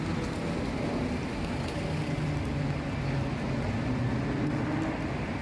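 Steady city street traffic noise: vehicle engines running with a low hum over the hiss of a wet road.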